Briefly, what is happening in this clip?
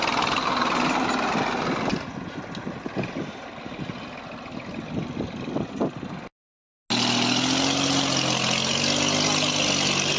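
Massey Ferguson 1035 DI tractor's three-cylinder diesel engine running under load as it drags a rear leveller blade through sand.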